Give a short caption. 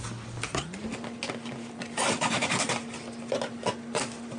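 Steak knife slicing through the packing tape and cardboard of a shipping box: irregular scratching and scraping with sharp clicks and snaps of blade, tape and cardboard.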